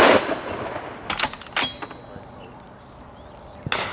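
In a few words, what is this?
rifle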